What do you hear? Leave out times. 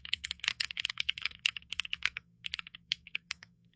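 Fast typing on a W1-AT mechanical keyboard with a 1.2 mm PCB, Cherry MX Black linear switches polished with diamond paste, and GMK Modern Dolch Light keycaps.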